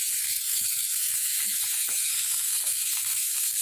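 Chopped cabbage, tomato and green chilli sizzling steadily in hot oil in a pan, stirred with a wooden spatula that gives soft irregular scrapes and knocks against the pan.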